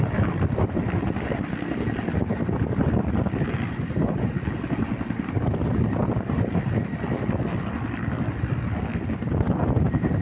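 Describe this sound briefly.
Bell 212 twin-turbine helicopter hovering low and settling to land. Its two-bladed main rotor and turbines run loud and steady throughout.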